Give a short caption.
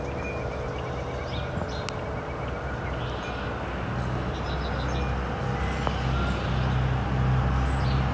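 Low, distant rumble of a Boeing 777-200 jetliner at cruising altitude, growing slowly louder as it approaches overhead.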